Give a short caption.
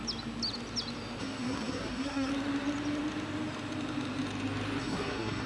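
A 2017 Nissan GT-R's twin-turbo V6 accelerating, its engine note climbing slowly and steadily in pitch.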